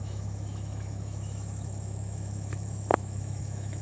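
Steady high-pitched insect chirring over a low steady hum. About two and a half seconds in, one brief sharp slap cuts through.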